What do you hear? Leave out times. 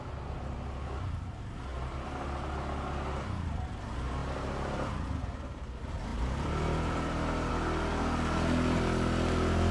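A motor vehicle's engine running and revving.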